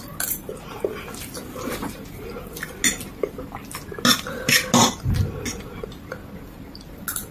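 A metal fork clicks and scrapes on a serving tray while scooping instant noodles, mixed with small close-up eating noises. The clicks come scattered and bunch together about three and a half to four and a half seconds in, where one sharp clink is the loudest.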